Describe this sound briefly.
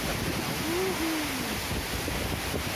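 Steady, loud rush of a waterfall heard up close, an even roar of falling water hitting its pool.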